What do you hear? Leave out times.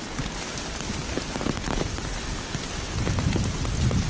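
Steady rain falling on leaves and a wet paved path.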